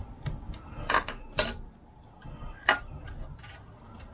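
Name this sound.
handling clicks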